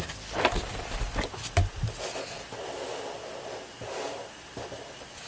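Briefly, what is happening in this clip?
Handling sounds on a desk.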